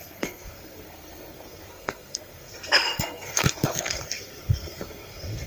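A few sharp clicks: single clicks about half a second and two seconds in, then a quick run of clicks with some rustling around three to four seconds in.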